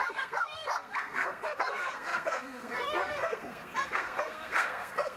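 Dogs barking over and over, several barks a second, the barks overlapping at different pitches.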